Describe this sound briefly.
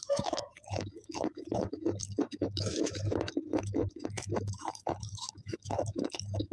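Close-miked chewing and crunching of dry grey clay chunks: a dense, continuous run of crisp crackles and mouth sounds.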